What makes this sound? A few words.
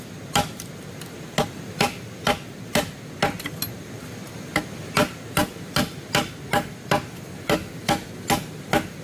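tool strikes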